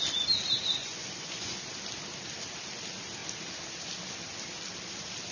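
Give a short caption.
Steady rain falling on grass and trees, an even hiss.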